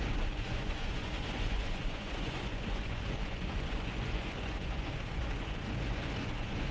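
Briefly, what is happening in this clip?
Heavy rain mixed with small hail pelting a moving car's roof and windshield, heard from inside the car as a dense, steady patter over the low rumble of the car driving on the wet road.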